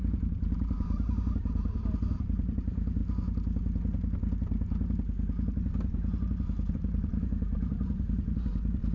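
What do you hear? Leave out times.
ATV engine running at low revs with a steady drone.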